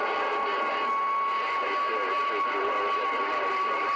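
CB radio receiving a busy channel: garbled, overlapping voices buried in hiss, with a steady whistle running through, the sound of several stations keying up at once and their carriers beating together.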